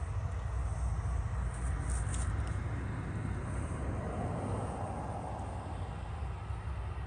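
Ex-CSX GE Dash 8 diesel locomotive passing slowly with a grain train, its diesel engine running with a steady deep rumble. A few faint high clicks come about one and a half seconds in and again near the end.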